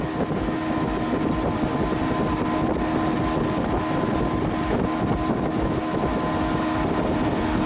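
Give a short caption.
Pontoon boat's motor running steadily under way, with wind buffeting the microphone.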